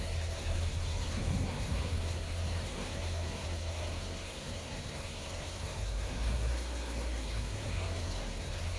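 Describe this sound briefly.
Touchless automatic car wash equipment running.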